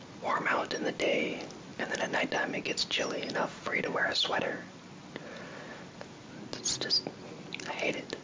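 A person whispering, talking in phrases, with a pause of a second or two about halfway through.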